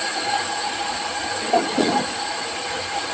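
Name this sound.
blender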